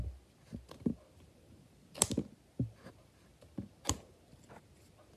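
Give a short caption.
Stretchy rubber monkey noodle fidget toy being stretched and handled, giving scattered soft taps and slaps.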